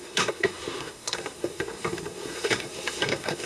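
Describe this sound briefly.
Rapid, irregular clicking of a screwdriver turning a long screw out of the plastic mechanism frame of a Philips CD473 CD player.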